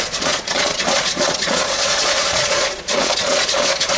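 Fried potato chunks tumbling and scraping around an oval enamel roasting pan as it is shaken and tilted by hand to coat them in spices: a dense, continuous rattle of many small knocks and scrapes.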